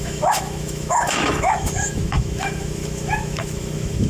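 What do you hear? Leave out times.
Basketball bouncing and being handled on a dirt court, irregular short thuds and taps, over a steady low hum. A few short sharp calls break in.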